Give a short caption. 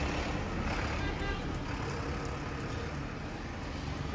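Road traffic noise: a steady rumble of passing vehicles on a city street, with faint voices in the background.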